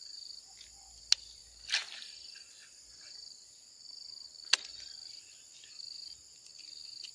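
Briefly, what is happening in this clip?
A faint, steady, high-pitched insect chorus.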